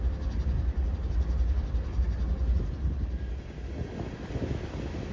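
Diesel freight locomotive and its coal gondolas rolling past with a heavy, steady low rumble. The rumble eases about two-thirds of the way through, leaving a lighter rolling noise.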